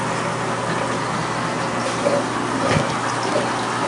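Aquarium bubbler: steady bubbling of air rising through the tank water, with a couple of faint ticks about three seconds in.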